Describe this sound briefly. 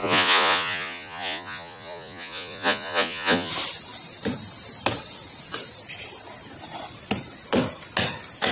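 A machete blade whittling and cutting a green wooden stick: irregular sharp clicks and knocks of cuts.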